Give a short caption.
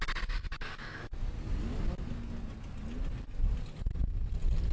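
Racing engine noise.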